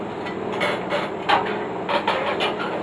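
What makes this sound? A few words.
object handling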